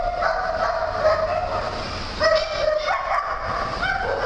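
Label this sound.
dog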